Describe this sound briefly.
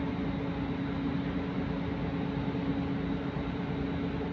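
Car ferry's engine running with a steady hum under rumbling wind noise.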